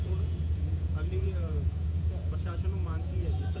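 A steady low rumble under faint voices of people talking.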